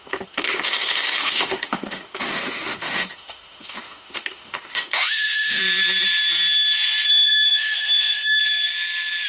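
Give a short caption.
Pencil scratching on plywood and the clatter of a steel rule and tools being set down.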